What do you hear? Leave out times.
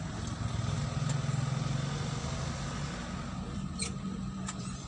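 Vehicle engine running and road noise heard from inside the cab while driving.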